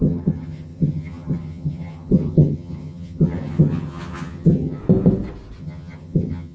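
Marker pen writing on a whiteboard: a series of short, irregular strokes and squeaks as letters are drawn.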